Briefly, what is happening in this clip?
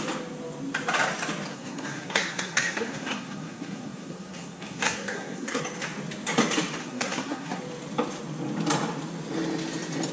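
Kitchen clatter.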